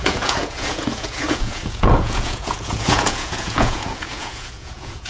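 Hands handling a boxed card case: plastic wrap rustling as it is pulled off, and the outer sleeve sliding off the case, with a few sharp knocks about one and a half, two and a half and three and a half seconds in.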